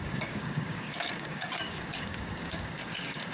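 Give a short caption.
Irregular small metallic clicks and taps as hands and a tool work around the carburetor and throttle linkage of a small lawn-equipment engine.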